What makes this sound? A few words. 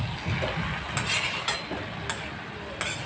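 stirring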